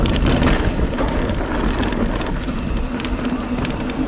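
Riding noise from a Polygon Siskiu mountain bike descending a dry dirt trail: tyres rolling and crunching over dirt, many small clicks and rattles from the bike over bumps, and wind buffeting the microphone as a low rumble.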